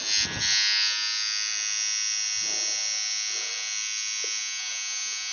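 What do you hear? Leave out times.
Philips OneBlade electric trimmer switched on and running with a steady buzz.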